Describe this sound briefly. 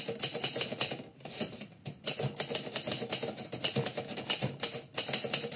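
Typewriter being typed on.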